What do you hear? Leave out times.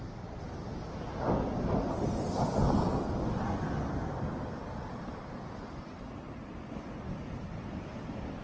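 Ocean surf breaking on a sandy beach, a rushing noise that swells and fades several times as waves come in, with wind buffeting the microphone.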